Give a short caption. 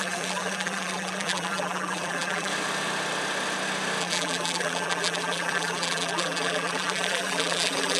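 Garden tractor engine running steadily at low speed, with the engine of the larger stoneboat machine close behind it. The sound grows gradually louder as they come closer.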